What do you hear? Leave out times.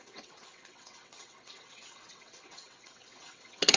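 Coloured pencils and a small paper puppet handled on a wooden tabletop: faint rubbing with a few sharp clacks as pencils are put down and picked up.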